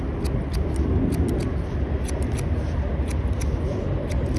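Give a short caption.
Barber's scissors snipping hair over a comb in a run of quick, irregular snips, over a steady low rumble of wind or distant traffic.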